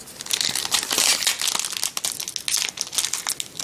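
Foil wrapper of a Topps Chrome trading-card pack being torn open and crinkled by hand: a run of irregular, high-pitched crackles, with one sharper crackle about one and a half seconds in.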